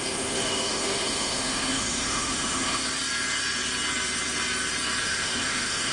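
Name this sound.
hammer and chisel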